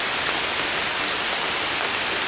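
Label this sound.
rain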